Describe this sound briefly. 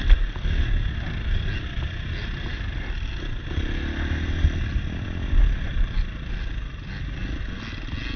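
Dirt bike engine revving up and down continuously while riding a motocross track, heard close from the onboard camera, with a few sharp knocks mixed in.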